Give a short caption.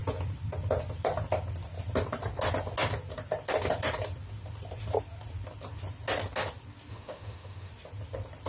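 Fast touch typing on a Dell laptop's built-in keyboard, about 60 words a minute: a quick, irregular patter of key clicks.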